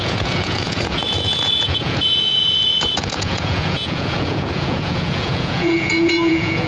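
Tractor engines running along a road while vehicle horns honk: two short, high-pitched toots about a second and one and a half seconds in, then a longer horn of a different pitch near the end.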